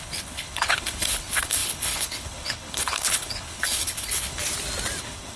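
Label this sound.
bird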